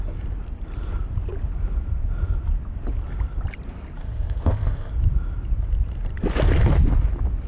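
Wind buffeting the microphone over water lapping against a kayak hull, with a sharp knock about halfway through and a louder burst of noise about two-thirds of the way in.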